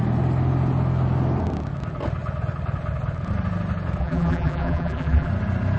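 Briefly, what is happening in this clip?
Amphibious multi-wheeled ATV's engine running under load as it hauls a small boat up a gravel launch.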